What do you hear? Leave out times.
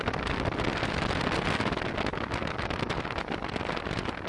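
Wind rushing over the camera microphone on a moving Honda NC700 motorcycle, with the bike's parallel-twin engine running underneath.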